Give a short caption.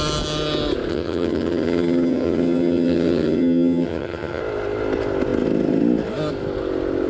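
KTM 300 XC two-stroke single-cylinder dirt bike engine running at low trail speed, its revs rising and falling over and over with the throttle.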